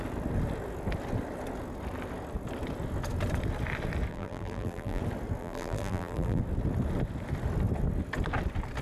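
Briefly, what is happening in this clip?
Trek Marlin 6 hardtail mountain bike ridden fast down a dirt and gravel trail: a continuous tyre rumble over the ground, with the bike rattling and knocking over bumps and stones.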